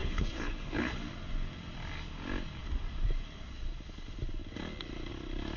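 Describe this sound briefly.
KTM 250 SX two-stroke dirt bike racing off-road, its engine revving up and falling back again and again, with a few sharp knocks and clatter along the way.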